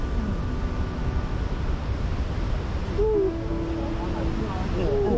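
Steady wind rumble on the microphone while walking down a forest trail. About three seconds in comes a person's short hooting 'hoo' call, held for over a second, and near the end a voice cries out with a falling pitch.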